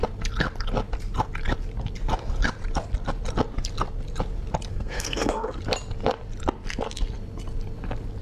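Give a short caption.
Close-miked eating of small sea snails: sucking the meat out of the shells and chewing, with many small wet clicks and a few louder sucks spread through.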